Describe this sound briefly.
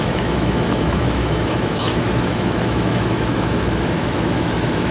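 German shepherd puppy eating dry kibble mixed with minced beef from a stainless steel bowl: scattered small crunching clicks.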